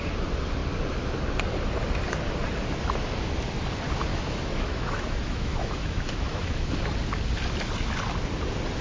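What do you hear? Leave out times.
Loud, steady rush of water pouring over a spillway.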